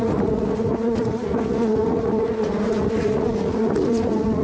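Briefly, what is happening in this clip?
A dense swarm of honeybees buzzing loudly around their open comb, a steady, even hum, as the comb is being cut from its branch.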